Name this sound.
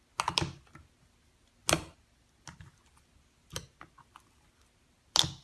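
slime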